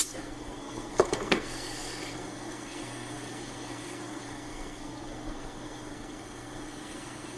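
Consew 1725 RPM industrial sewing machine clutch motor switched on and running with a steady hum, with a few sharp clicks about one and a half seconds in.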